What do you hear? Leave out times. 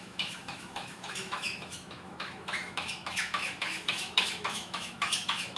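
A small squeegee rubbed quickly back and forth over silk-screen mesh on an aluminum frame, working frame adhesive through the mesh.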